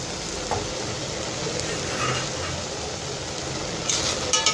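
A pot of chana dal simmering on the stove with a steady sizzling hiss as its last bit of water cooks off. Near the end come a few sharp metallic clinks.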